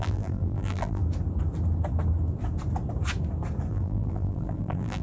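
Sneakers scuffing and tapping on a concrete driveway in quick, irregular steps of boxing shuffle footwork, over a steady low hum.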